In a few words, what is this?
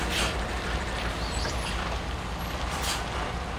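road traffic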